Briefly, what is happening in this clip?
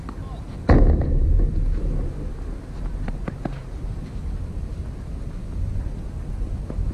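Wind buffeting an outdoor microphone.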